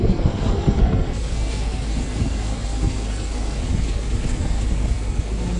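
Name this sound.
wind noise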